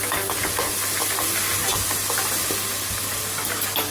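Green chilli, ginger and garlic paste frying in hot oil in a kadai: a steady sizzle with scattered crackles and clicks as a spatula stirs it around the pan.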